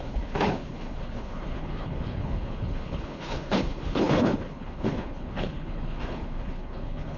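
Rear-loading refuse truck running, a steady low mechanical hum with several clunks and clatters on top, the loudest about four seconds in.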